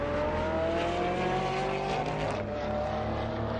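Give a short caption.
Supercar engines, Lamborghinis among them, running hard as the cars speed past on a race track. Their pitch climbs again and again as they accelerate.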